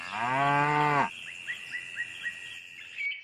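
A single cow moo, about a second long, falling in pitch as it ends, over a steady high background tone. A quick run of about five short high chirps follows it.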